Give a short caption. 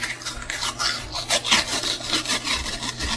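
Drywall being peeled apart by hand: the brown backing paper and gypsum core tear away from the white face paper with a dense, scratchy crackling.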